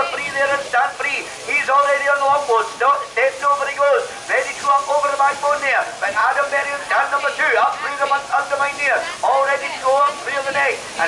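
Speech: a commentator's voice talking fast and without a break, thin in the low end as if through a loudspeaker.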